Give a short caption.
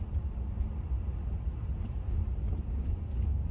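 Steady low rumble of a car being driven, engine and tyre noise running evenly without any sudden events.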